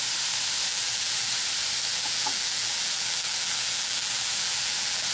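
Thin strips of prosciutto sizzling in a little oil in a skillet, a steady hiss as their fat renders off and they crisp.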